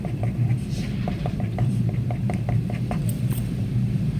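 Pen writing on paper: faint, irregular small scratches and taps of the pen strokes over a steady low hum.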